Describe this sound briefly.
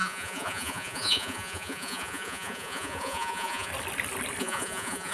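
Water running from a garden hose into a plastic tub, a steady gushing fill. A few short calls from the chickens and ducks cut through it.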